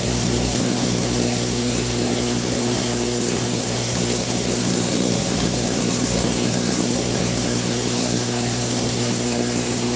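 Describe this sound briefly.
Steady low electrical hum with a layer of hiss, unchanging throughout, with no other sound on it.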